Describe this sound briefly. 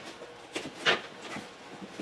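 Irregular clatter of sharp knocks and clicks from handling cardboard boxes and store fixtures.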